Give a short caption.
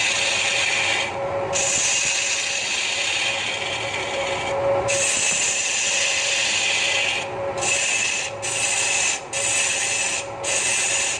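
Turning chisel scraping the spinning wooden stool blank on a wood lathe, cutting in repeated passes.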